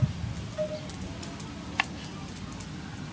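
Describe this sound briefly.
Kitchen knife slicing limes on a wooden cutting board: scattered light taps as the blade meets the board.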